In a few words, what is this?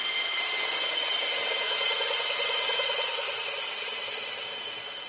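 air tool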